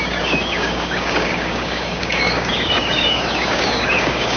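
Birds chirping, many short quick calls sliding up and down in pitch, over a steady background hiss.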